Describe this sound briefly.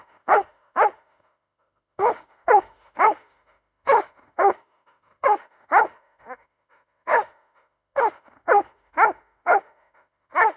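Black Labrador-type dog barking over and over, loud, sharp barks in quick runs of two to four with short pauses between.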